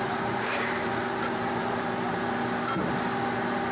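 Thermo Microm HM 355S motorized rotary microtome started from its control panel: a steady electrical hum with a soft swish about a second in and a click near three seconds as the motor drive runs.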